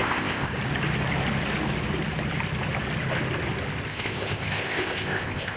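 Small waves lapping and washing over a rocky shoreline of a calm sea, a steady watery wash that stops abruptly just before the end.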